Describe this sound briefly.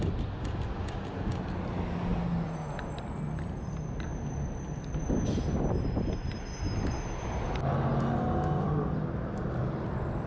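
City street traffic with engines running.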